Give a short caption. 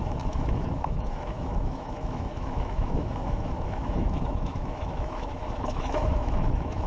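Wind buffeting the microphone of a handlebar-mounted action camera, mixed with the tyres and frame of a mountain bike rolling and rattling over a rough dirt road: a steady, loud, low noise.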